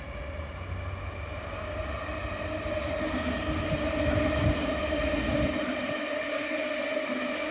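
Hamburg S-Bahn electric train approaching, its motors giving a steady whine of several tones that grows louder. A low rumble underneath stops about six seconds in.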